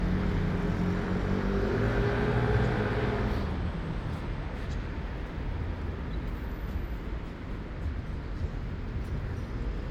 Paris soundwalks in the time of COVID-19 - Saturday night walk in Paris, before curfew, in the time of COVID19: Soundwalk
"Saturday night walk in Paris, before curfew, in the time of COVID19": Soundwalk
Saturday, October 17th 2020: Paris is scarlett zone for COVID-19 pandemic.
One way trip walking from from Boulevard Poissonnière to airbnb flat. This evening will start COVID-19 curfew from 9 p.m.
Start at 8:43 p.m. end at 9:16 p.m. duration 33’05”
As binaural recording is suggested headphones listening.
Path is associated with synchronized GPS track recorded in the (kmz, kml, gpx) files downloadable here:
For same set of recordings go to: